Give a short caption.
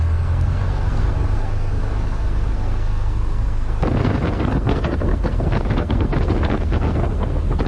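The Ercoupe's Continental O-200 engine runs at low taxi power with a steady low drone.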